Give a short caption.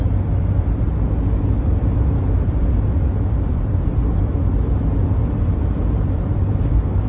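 Steady cabin noise inside a Toyota van cruising at highway speed: a low engine and road rumble with tyre noise, even and unbroken throughout.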